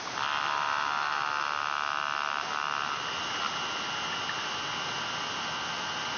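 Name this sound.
espresso machine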